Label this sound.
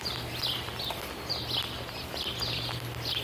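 bird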